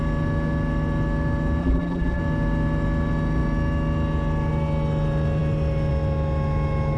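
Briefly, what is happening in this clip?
Hummingbird helicopter in flight, heard from inside the cabin: a loud, steady engine and rotor drone with a low hum and several steady whining tones above it.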